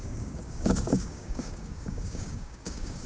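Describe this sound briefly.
Dry field-corn stalks and leaves rustling, with scattered sharp snaps as ears are pulled off by hand, over steady low wind noise on the microphone.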